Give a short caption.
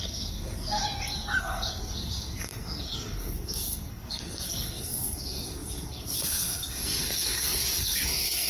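Outdoor ambience.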